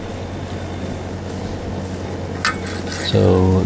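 A single light metallic clink, about two and a half seconds in, from an aluminium spirit level against a metal edge, over a low steady hum.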